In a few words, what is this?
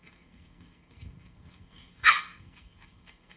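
cockatiel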